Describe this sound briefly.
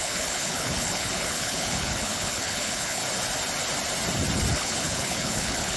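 Small low waterfall: stream water spilling steadily over rock ledges and splashing into a shallow pool, a continuous even rush. Uneven low rumbles come and go underneath.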